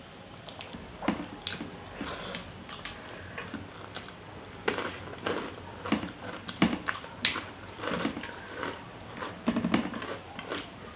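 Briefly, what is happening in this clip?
Close-miked chewing and lip-smacking of people eating rice and curry by hand, with many irregular soft clicks and crackles as fingers work the food.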